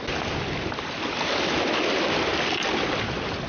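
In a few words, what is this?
wind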